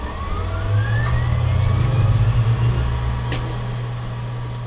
Sound effects > Objects / House appliances
PC startup
Turning on a PC. Significantly shortened (with fade out) from the original source.
pc, startup